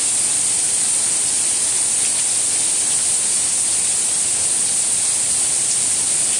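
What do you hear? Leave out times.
Steady rain falling on garden plants and grass, an even hiss with a strong high edge to it.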